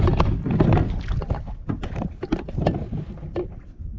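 Outrigger fishing boat on the water: wind rumbling on the microphone with scattered knocks and splashes against the hull, louder in the first second or so and then easing.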